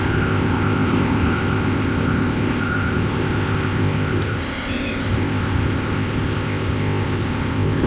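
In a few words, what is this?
jet engine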